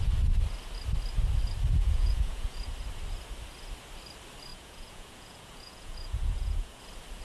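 Crickets chirping outdoors at dusk: short, high chirps repeating a few times a second over a faint steady insect hiss. Low rumbling comes and goes underneath, loudest about half a second in and again near the end.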